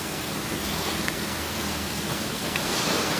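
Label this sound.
hiss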